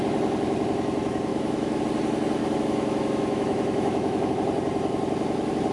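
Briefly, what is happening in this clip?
2002 Subaru WRX's turbocharged flat-four starts cold and idles steadily, through a Cobb cat-back exhaust fed by a high-flow divorced-wastegate Invidia downpipe, with no catalytic converter ahead of the downpipe.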